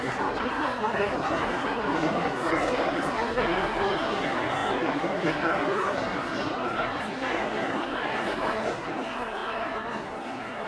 Altes Gymnasium, Oldenburg, Deutschland - entrance hall ambience
entrance, main hall, school starts after summer holidays, ambience
(Sony PCM D50, Primo EM172)